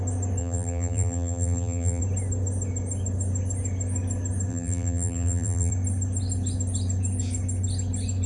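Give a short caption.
Forest ambience.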